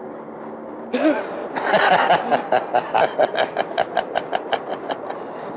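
A man laughing: a short voiced cry about half a second in, then a run of rhythmic 'ha' bursts, about five a second, loud at first and fading away.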